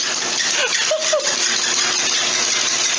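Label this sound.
dog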